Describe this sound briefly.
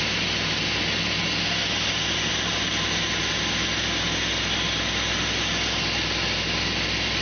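Water pump running steadily as it fills a steam locomotive's water tank, which is nearly full.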